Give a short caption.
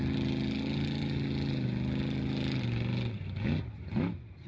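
Mega truck engine running hard at a steady pitch through the mud.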